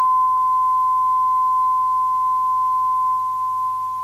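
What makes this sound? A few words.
test tone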